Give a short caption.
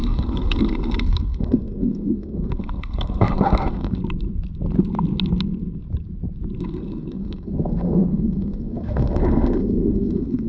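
Shallow-water surge heard underwater: a continuous muffled low rumble.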